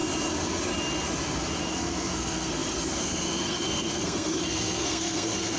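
Twin Pratt & Whitney Canada PW308C turbofans of a Dassault Falcon 2000LX business jet running at low taxi power: a steady jet rush with a low hum and a faint high whine that comes and goes.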